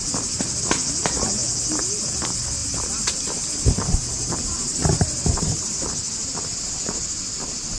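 Steady, high-pitched chorus of insects in summer vegetation, a continuous finely pulsing buzz. A few soft low thumps stand out around three and a half to four and a half seconds in.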